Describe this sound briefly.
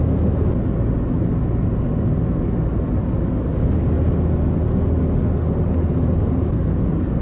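Road noise inside a moving Toyota Vitz's cabin: a steady low rumble of tyres on the road with the engine running.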